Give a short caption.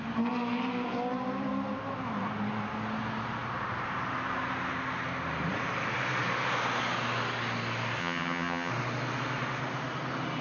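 Honda cars driving past at speed on a race track, one after another. Their engines rise and fall in pitch as they accelerate, change gear and go by.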